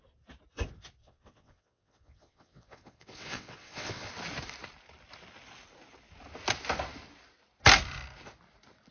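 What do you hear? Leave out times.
Rustling and handling as a sack is loaded into the back of a Volvo 240 estate.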